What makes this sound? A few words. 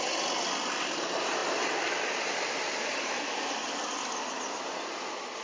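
traffic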